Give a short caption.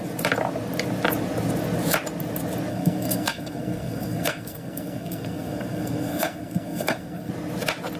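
Knife cutting a carrot.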